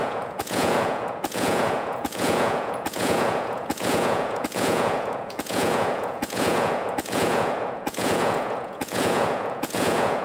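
AR-15 rifle firing 5.56 rounds semi-automatically in a steady string, about thirteen shots a little under a second apart, each shot ringing out before the next.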